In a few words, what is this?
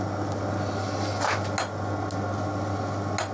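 lathe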